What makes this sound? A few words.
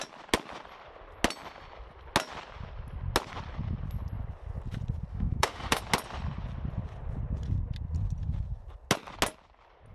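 pistol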